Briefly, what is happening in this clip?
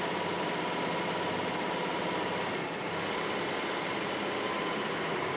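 A ZSK embroidery machine is started and runs steadily, stitching at about 1,000 stitches a minute.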